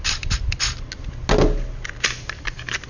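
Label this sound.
holster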